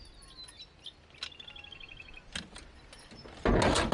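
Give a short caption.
Knocks and clatter of spring-gate handle parts, metal tubes, being handled and set down on a ute's aluminium tray.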